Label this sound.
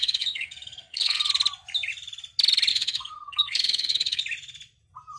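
tailorbird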